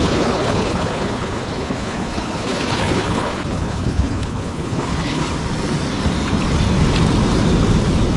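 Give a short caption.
Waves washing against a rocky shore, swelling and easing in slow surges, with wind buffeting the microphone.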